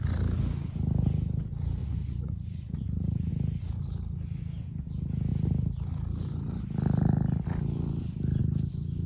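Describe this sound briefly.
Semi-long-haired domestic tabby cat purring steadily while being stroked.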